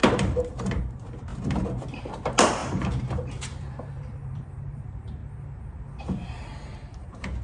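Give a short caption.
Plastic fender trim on a pickup truck being pried and pulled back by hand: an irregular run of sharp plastic knocks and snaps.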